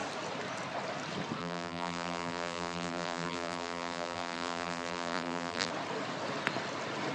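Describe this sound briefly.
Wood campfire burning: a steady rushing hiss with a few sharp pops of the burning wood.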